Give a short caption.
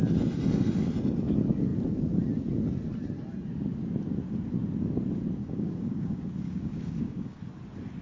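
A horse galloping on grass, its hoofbeats thudding in a steady run.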